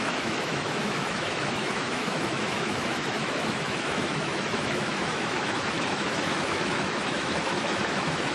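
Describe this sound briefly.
Shallow rocky forest stream running steadily.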